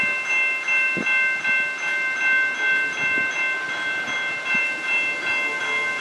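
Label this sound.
freight train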